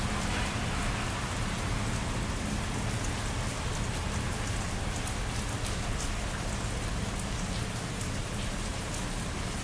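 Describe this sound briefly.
Steady rain falling on pavement and hard surfaces, with scattered individual drops ticking through it and a steady low rumble underneath, recorded binaurally.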